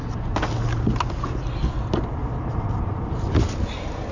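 Items being handled in a car's cargo area: a few sharp knocks and clicks as the hinged cargo floor panel is lifted, the loudest about three and a half seconds in, with a short rustle near the end, over a steady low hum.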